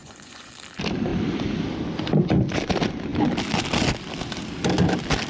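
Beef and red onions sizzling in a frying pan on a propane camp stove, starting about a second in, with a few knocks around the middle. From about three and a half seconds in, a plastic instant-noodle packet crinkles as it is cut open and handled.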